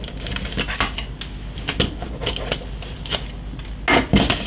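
Stiff cardstock being handled on a tabletop: faint rustling and light scattered taps, with one sharp click about four seconds in.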